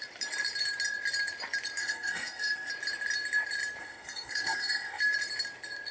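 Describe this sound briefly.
Rabbit-hunting hounds baying in the distance while running a rabbit's trail.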